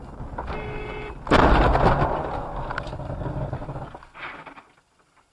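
Car collision recorded by a dashcam: road and engine noise, a brief shrill tone just over half a second in, then a loud crash about one and a half seconds in, with crunching and rattling that fades over the next couple of seconds.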